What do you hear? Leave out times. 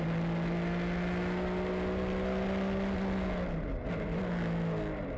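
2003 Porsche 996 GT3 Cup's flat-six engine at racing speed, heard from inside the cockpit. The engine note climbs and drops back at each upshift.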